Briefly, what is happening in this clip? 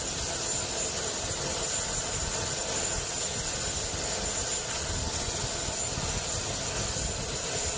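Aircraft turbine engine running steadily: a loud, even drone with a thin high whine held on top of it.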